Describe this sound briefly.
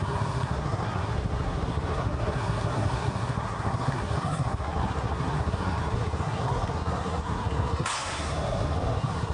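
Motorcycle engine running steadily at low speed in slow, heavy traffic, mixed with the engines of the motorcycles, motor tricycles and truck around it.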